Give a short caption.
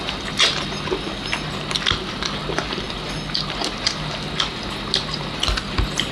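Close eating sounds from people eating chicken leg pieces and rice by hand: many short, irregular smacks and clicks of chewing and biting.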